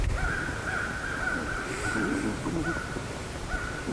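Canada geese calling faintly: a long run of wavering calls, then a shorter run starting near the end.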